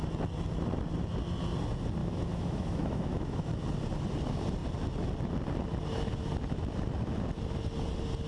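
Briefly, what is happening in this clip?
Heavy wind buffeting on the microphone over a 2005 Suzuki GSX-R1000's inline-four at speed on track.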